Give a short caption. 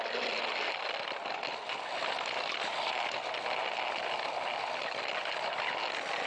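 Battery-powered Plarail toy train running on plastic track, heard from a camera riding on it: a steady rattling run of motor and gears with many sharp clicks from the wheels on the track.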